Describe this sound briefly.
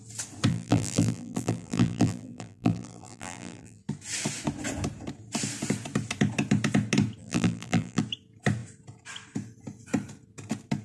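Chicks pecking crumbled feed off a hard plastic tray floor.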